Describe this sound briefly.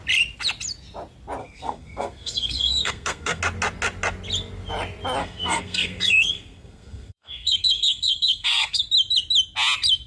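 Male Javan myna singing.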